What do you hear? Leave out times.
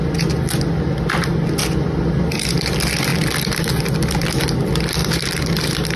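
Plastic wrappers of small Cadbury Gems and Shots chocolate packets crinkling and crackling as they are picked up and handled, with many sharp clicks.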